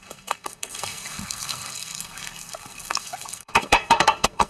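Water trickling and splashing, then, near the end, a pestle pounding a wet green paste in a mortar in quick, loud strikes.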